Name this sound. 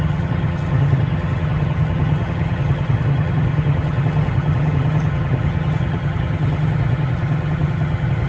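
cow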